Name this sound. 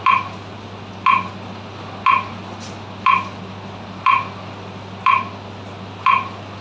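metronome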